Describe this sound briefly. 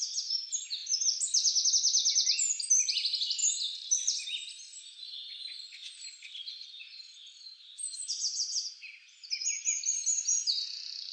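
Many small songbirds singing at once, a dense chorus of high chirps and rapid trills that swells and eases several times.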